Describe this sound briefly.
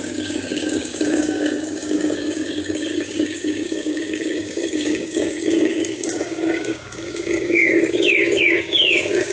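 Coffee trickling from a cone filter into a thermos flask as hot water is poured over the grounds: a steady pouring sound whose pitch rises as the flask fills.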